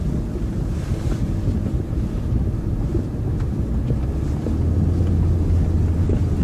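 Cabin noise of a BMW 520i E39 on the move: a low engine and road rumble from its straight-six, with the engine's low hum growing stronger about four seconds in.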